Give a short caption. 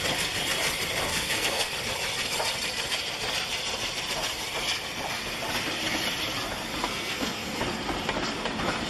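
Three-cylinder Bulleid Battle of Britain class steam locomotive 34081 working a passenger train, its exhaust beats and steam hiss getting louder as it nears and passes.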